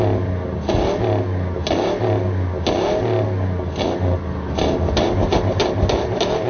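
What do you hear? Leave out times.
Ford F-150's 5.4-litre V8 exhaust heard right at the tailpipe, revved again and again in short blips with the revs rising and falling each time.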